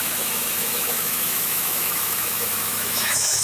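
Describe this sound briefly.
Diesel engine of a wood chipper running steadily, with a constant low hum.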